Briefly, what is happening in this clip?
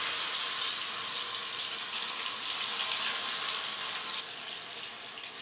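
Batter-coated cauliflower florets deep-frying in hot oil in an iron kadai.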